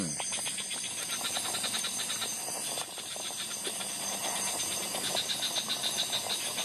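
Pot of stew boiling hard over a campfire: a steady bubbling hiss with fast, dense crackling.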